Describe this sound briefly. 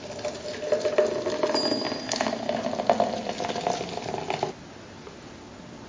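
Thick chocolate banana shake poured into a tall glass.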